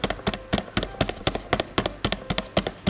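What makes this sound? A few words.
cardboard box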